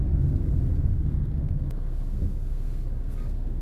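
Steady low rumble of a car on the move, heard from inside the cabin: engine and tyre noise.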